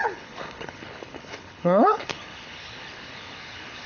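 Small white dog giving a short high whimper at the start, followed a couple of seconds later by a sharp click.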